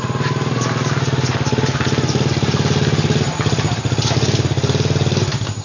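A small engine running steadily with a rapid pulsing beat; about five and a half seconds in it drops away to a slow idle of separate putts.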